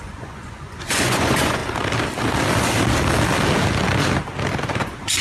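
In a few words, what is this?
plastic wrap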